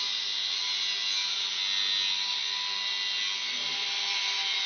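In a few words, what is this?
angle grinder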